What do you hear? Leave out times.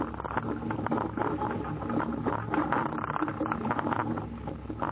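Wind buffeting the microphone and water rushing past the hull of a surf boat being rowed through chop, with scattered knocks.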